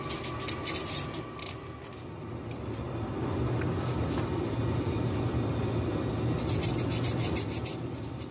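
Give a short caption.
Close rubbing and rustling of hands working among the wiring and component leads of a tube amp chassis, coming in several bursts.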